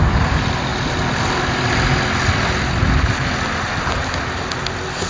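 PKP class Ol49 steam locomotive approaching at low speed: a steady hiss of escaping steam over a low running rumble, with a few light clicks near the end.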